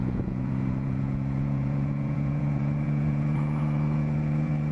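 Yamaha Tracer motorcycle engine running steadily at low revs in second gear while the bike rolls slowly along.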